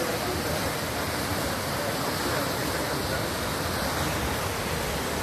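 A swollen river in flood rushing steadily, fast churning floodwater making a dense, even noise.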